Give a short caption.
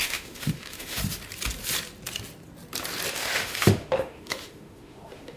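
Crumpled tissue paper crinkling and rustling as it is handled and pressed around a glued canvas.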